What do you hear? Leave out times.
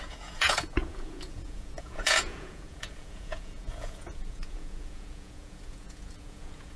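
Light clinks and taps of a metal file and an oval stainless-steel soap bar being handled and set down on a glass craft mat.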